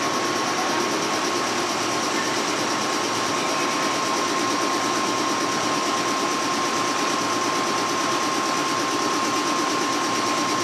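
A 113-series electric train standing at the platform, its on-board equipment running with a steady hum and a steady high whine.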